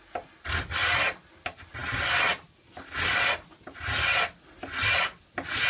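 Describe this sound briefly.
Freshly sharpened steel card scraper drawn over a wooden strip, each stroke a short rasping scrape as its burr cuts shavings.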